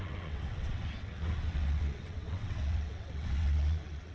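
Competition trial truck's diesel engine working hard under load as the truck climbs a steep dirt bank, its revs surging and easing several times.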